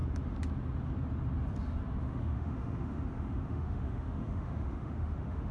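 Road and engine noise inside a moving car's cabin: a steady low rumble, with a few faint clicks about half a second in.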